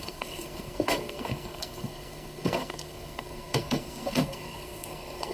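Handling noise: about five scattered knocks and clicks as a Polaroid 180 camera and its hard carrying case are picked up, closed, moved and set down on a wooden desk. The loudest knock comes about half a second in, with a quick cluster of them around three and a half seconds in.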